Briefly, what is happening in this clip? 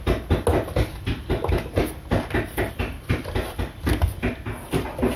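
Five-week-old kittens scampering and pouncing on a corrugated cardboard scratcher and foam puzzle mats.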